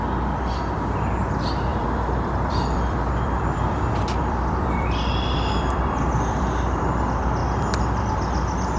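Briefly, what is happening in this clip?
Small birds chirping over a steady low outdoor hum.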